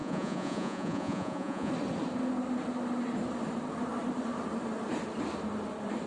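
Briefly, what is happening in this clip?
Type E metro train running through a tunnel, heard from inside the car.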